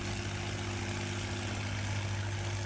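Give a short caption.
Vintage farm tractor engine running steadily under load as it drags a weight-transfer sled down the pulling track, holding a near-constant pitch with small changes in speed.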